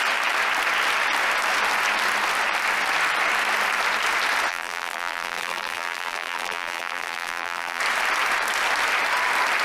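Large audience applauding steadily in a hall, a standing ovation.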